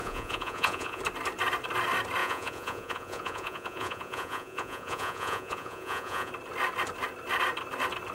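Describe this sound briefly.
Cricut cutting machine cutting out a printed design on its mat: the carriage and mat-roller motors whir and stutter as the blade head moves back and forth.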